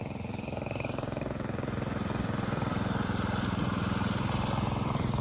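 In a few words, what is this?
mini bike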